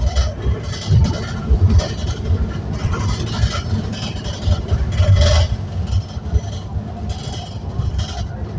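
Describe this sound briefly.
Inside a moving bus: steady low engine and road rumble with irregular thumps and rattles.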